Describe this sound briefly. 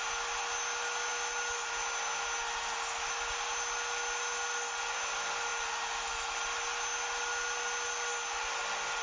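DeWalt DW660 cutout tool running at full speed on a Mostly Printed CNC, its 1/8-inch single-flute upcut end mill milling a deep pocket in pine. The sound is a steady high whine over a rough cutting noise, with the cut just starting to chatter.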